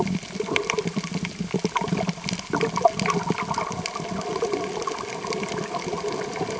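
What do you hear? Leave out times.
Underwater sound picked up by an action camera in its waterproof housing: a continuous muffled sloshing and rushing of water with scattered faint clicks.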